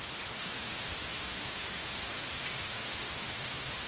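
Heavy rain pouring down in a thunderstorm downpour: a steady hiss of rain hitting roofs, cars and pavement.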